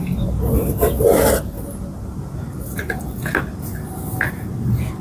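Hands pressing and rubbing potting soil around a plant's base in a plastic pot, firming it in: gritty rustling and scraping, louder about a second in, with a couple of sharp clicks later on.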